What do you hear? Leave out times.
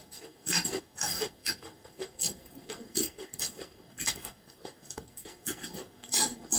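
Close-up eating sounds: chewing Maggi instant noodles.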